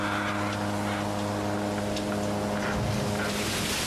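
Ship underway at sea: wind and rushing water with a steady low hum, the hum stopping a little before the end while the rush of wind and water goes on.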